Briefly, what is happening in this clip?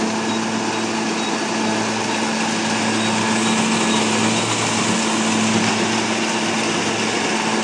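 Kubota DC-70G combine harvester running steadily with its diesel engine hum and machinery noise while harvesting rice, slowly growing a little louder.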